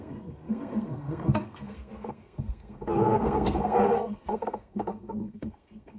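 A drawn-out voice-like sound with a wavering pitch, loudest for just over a second midway, among scattered clicks and knocks.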